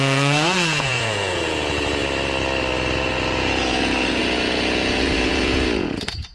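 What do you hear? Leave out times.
Oleo-Mac GS 651 two-stroke chainsaw running at full throttle in a cut.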